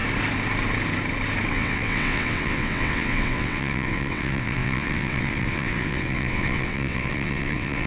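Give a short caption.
Off-road motorcycle engine running steadily while riding over a rough, stony dirt road, heard from the bike itself.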